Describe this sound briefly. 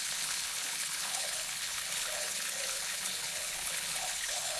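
Snapper pieces sizzling in butter in a frying pan, with a spatula stirring and turning them.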